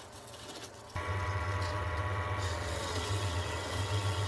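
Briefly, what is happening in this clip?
Clarke wood lathe running with a gouge cutting into a spinning green log, roughing it round, with a steady motor hum under the scraping of the cut. The sound changes abruptly several times.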